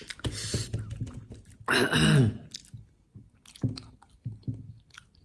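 A person chewing a mouthful of angakar roti, a thick rice-flour flatbread, with small irregular wet clicks and crunches. About two seconds in there is a short, louder vocal sound.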